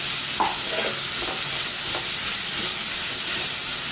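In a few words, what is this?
frying onions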